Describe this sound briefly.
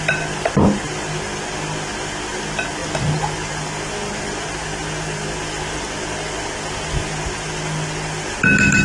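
Wooden spoon knocking against a glass mixing bowl while stirring batter-coated cauliflower florets.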